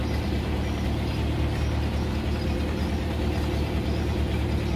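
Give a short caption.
Boat engine idling, a steady low-pitched drone.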